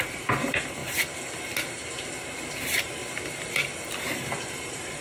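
A deck of tarot cards being handled and shuffled: a few short, sharp snaps and taps of the cards at irregular moments, the loudest about one and a half and three and a half seconds in.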